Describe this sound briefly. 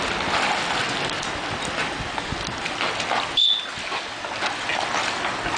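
Water splashing and churning as a dog jumps into a swimming pool and paddles after a floating ball.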